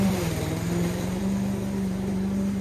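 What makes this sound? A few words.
lawn mower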